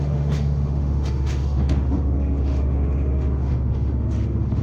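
Bus engine idling, a steady low drone heard from inside the saloon, with faint clicks and rattles over it.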